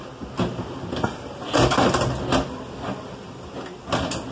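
Irregular clicks and knocks of a computer case and its cables being handled, with the loudest cluster of knocks about two seconds in and another single knock near the end.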